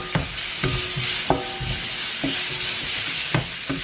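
Sliced onions sizzling in hot oil in a frying pan while a wooden spoon stirs them, knocking and scraping against the pan about eight times at an uneven pace. Some knocks leave a brief ringing tone from the pan.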